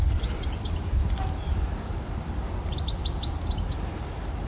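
A small songbird gives two short phrases of quick, high chirps, one at the start and one about three seconds in. A low rumble at the very start fades within the first half second.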